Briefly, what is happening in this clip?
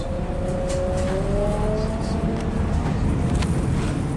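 Inside a bus as it drives: steady engine and road rumble.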